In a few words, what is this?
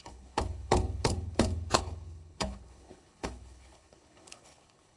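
metal parts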